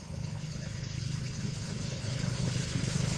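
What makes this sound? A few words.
vehicle engine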